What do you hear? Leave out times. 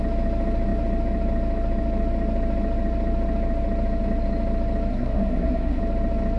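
Mercedes-Benz Citaro O530G articulated bus's OM457hLA straight-six diesel idling steadily, heard from inside the passenger cabin. A steady low rumble with a constant tone above it, unchanging throughout.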